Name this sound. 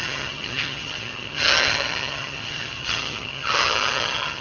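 breathing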